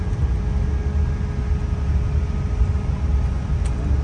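Steady cabin noise inside an Airbus A350: a low rumble under an even hiss, with a faint steady hum.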